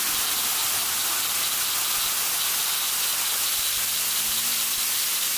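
Steady hiss with no clear events. A faint low hum joins in about two-thirds of the way through.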